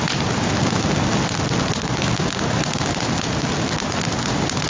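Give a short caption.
Fire crackling.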